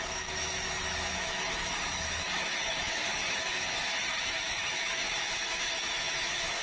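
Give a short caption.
Large sawmill band saw cutting lengthwise through a big red meranti log, its blade and motor running steadily with a continuous sawing sound and steady high tones.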